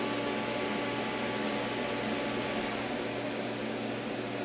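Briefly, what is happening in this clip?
An AC TIG welding arc buzzing on aluminium as a joint is fused without filler rod.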